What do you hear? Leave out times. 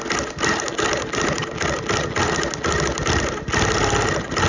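Quilting machine stitching steadily.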